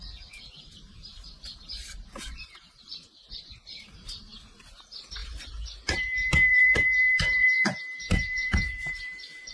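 A metal fist-shaped hammer head striking a wooden post about seven times, roughly two blows a second, with a steady high ringing tone that starts at the first blow and fades a couple of seconds after the last. Faint birdsong before the blows begin.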